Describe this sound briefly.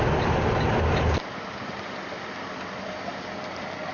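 Truck engine and road noise heard from inside the cab.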